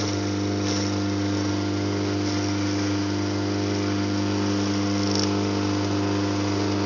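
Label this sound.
juicer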